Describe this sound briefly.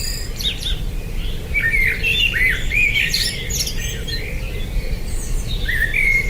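Wild songbirds chirping and singing in a steady stream of short, high calls and trills, over a faint steady low hum.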